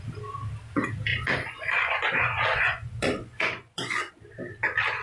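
Metal spoon knocking and scraping in a cooking pan of soybean curry: several sharp knocks, with short stretches of scraping about one and a half seconds in and again near the end, over a low steady hum.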